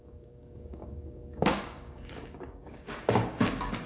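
Clear plastic organizer box being handled and put away into a plastic parts-organizer drawer: a sharp plastic click about one and a half seconds in, another a little later, then a quick cluster of clicks and knocks near the end.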